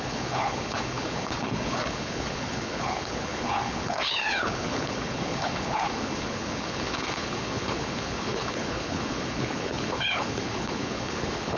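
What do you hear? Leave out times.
Bengal kitten meowing several times.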